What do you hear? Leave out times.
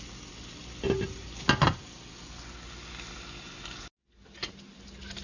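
Bacon strips sizzling in a ceramic-coated frying pan, a steady hiss of fat, with scattered knocks and clicks of a utensil on the pan as the bacon is turned and lifted out.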